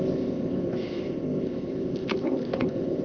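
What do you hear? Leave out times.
Small boat motor on a fishing kayak running at a steady pace.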